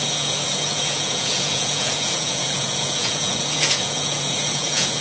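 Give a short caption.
Whiteboard marker writing on a whiteboard, a few faint short squeaky strokes, over a steady hiss and a low hum.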